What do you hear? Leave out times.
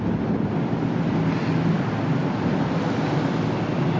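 Steady low drone of a 696-ton car ferry's diesel engines as it moves through the harbour, under a constant rush of wind on the microphone.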